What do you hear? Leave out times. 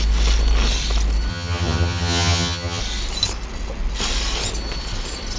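Axial XR10 rock crawler's small electric motor and geartrain whining in short bursts as the throttle is blipped while it crawls up a rock face, over a steady low rumble.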